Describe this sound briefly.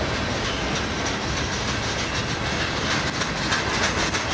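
Loaded double-stack container well cars of a freight train rolling past, a steady rumble of steel wheels on rail with a continuous run of clicks over the rail joints.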